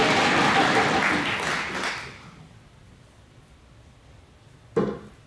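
Crowd applause dying away over the first two seconds, then a single sharp thud about five seconds in: a steel-tip dart striking the bristle dartboard.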